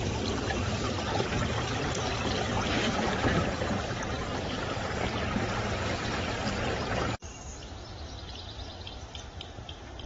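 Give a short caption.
Water trickling and lapping along a kayak's hull as a steady wash.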